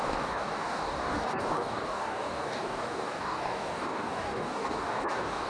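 Steady rushing wash of sea surf against a rocky shore, mixed with wind, with no distinct events.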